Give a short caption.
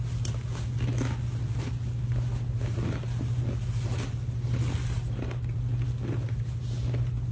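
Cloth rustling with scattered light clicks as a cat digs and pulls at a pile of clothes, over a steady low hum.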